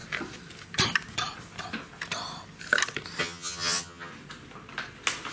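Hard plastic Lego pieces and minifigures clicking and clattering as they are handled and set against one another: a string of short, sharp clicks at irregular intervals.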